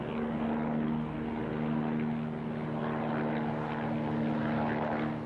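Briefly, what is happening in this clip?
Airplane flying overhead: a loud, continuous engine drone made of several steady tones that drift slowly in pitch.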